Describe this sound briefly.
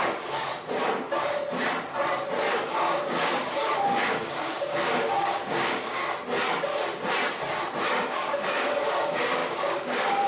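Lie-Nielsen tapered crosscut hand saw cutting through a wooden board in quick, even back-and-forth strokes.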